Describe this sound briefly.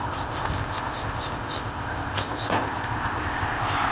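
A jack being pumped to raise a pickup truck's cab.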